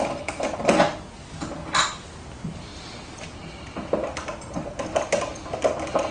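Light clicking and scraping of a screwdriver working out the screws of a brass shower valve faceplate. Two louder metal clinks come about a half and one and a half seconds in, the second ringing briefly.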